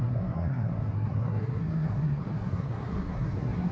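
Steady low rumble of outdoor riverside ambience beneath a road bridge, with faint voices in the background.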